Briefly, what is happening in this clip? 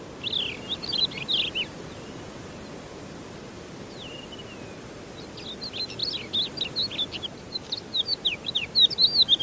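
Thekla lark singing: bouts of quick, high, varied notes, a short phrase first.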